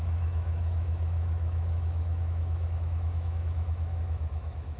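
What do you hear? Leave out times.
An engine running steadily with a deep, even pulse.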